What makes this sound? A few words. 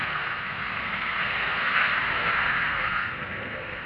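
vehicle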